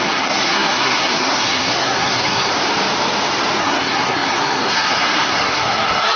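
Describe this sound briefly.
A Scania fire engine's diesel engine running with road noise as it pulls out, with faint rising and falling tones in the noise.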